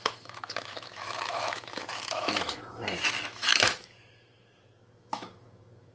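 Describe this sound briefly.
A small cardboard die-cast model box being opened and its clear plastic blister tray slid out and handled: scraping and rustling of card and plastic with small clicks and taps.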